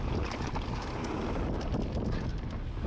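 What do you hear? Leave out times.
Mountain bike running fast down a dirt trail, with wind rushing over the camera's microphone, tyre noise on the dirt and the bike clattering over the bumps.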